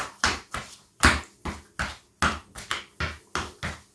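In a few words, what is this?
footsteps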